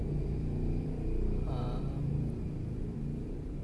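Low, steady rumble of a running engine, with a brief higher-pitched sound about two seconds in.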